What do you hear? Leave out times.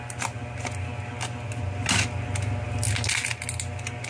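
Metal tweezers clicking and plastic tape crinkling in short crackly spells as a smartphone battery's tab is picked loose and peeled, over a steady low hum.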